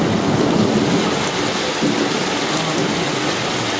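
Hailstorm: hail and heavy rain pelting the building's concrete and tiled surfaces in a dense, steady patter. A deeper rumbling layer runs underneath and is loudest at the start.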